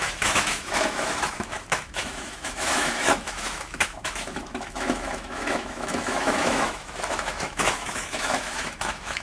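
Tissue-paper stuffing rustling and crinkling as hands open a leather tote bag and work the paper about inside it, with many irregular sharp crackles.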